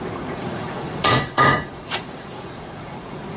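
A metal mallet striking a steel leather stamping tool, pressing a border pattern into dampened leather backed by a solid granite slab: two sharp, ringing strikes about a third of a second apart, then a lighter tap.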